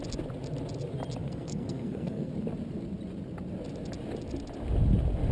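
Mountain bike rolling down rocky dirt singletrack, heard from a camera mounted on the rider or bike: a steady tyre rumble with many small irregular clicks and rattles from the bike over rocks and roots. Near the end a louder low rumble takes over.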